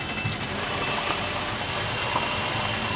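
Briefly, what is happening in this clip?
Road traffic on a waterlogged street: vehicle engines running over a steady hiss of wet-road noise, growing slightly louder.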